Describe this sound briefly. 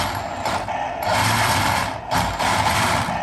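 Electric RC model tank running on the bench with an IBU 2 control board.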